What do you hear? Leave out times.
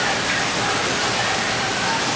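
Heavy rain falling steadily, with scattered sharper ticks of drops striking close by.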